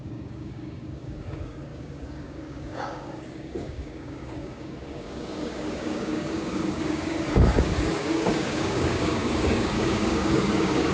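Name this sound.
blower fan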